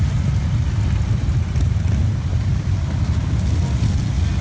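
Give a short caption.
Harley-Davidson V-twin motorcycles rumbling past at parade pace, a steady low engine drone with no breaks.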